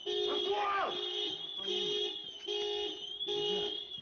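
Car alarm sounding the car's horn in repeated short blasts, about one a second, with men shouting over it.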